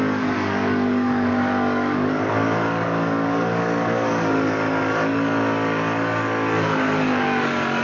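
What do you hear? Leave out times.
Engine of a supercharged Holden burnout car held at high revs while its rear tyres spin, the pitch wavering up and down as the throttle is worked. It stays loud and unbroken throughout.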